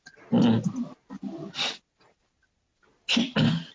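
Brief, indistinct voice sounds from a person: a few short utterances with gaps between them and a silent stretch in the middle.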